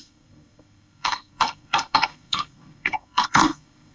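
Computer keyboard typing: a run of about ten key clicks, irregularly spaced, over about two and a half seconds, starting about a second in.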